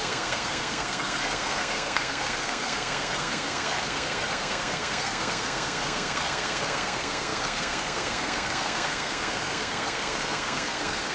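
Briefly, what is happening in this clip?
Steady rain falling, an even, unbroken hiss of many drops.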